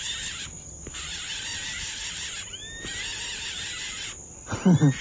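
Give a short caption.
Steady high-pitched insect buzzing.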